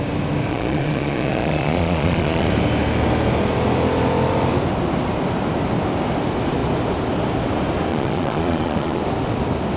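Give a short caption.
Motorcycle engine accelerating.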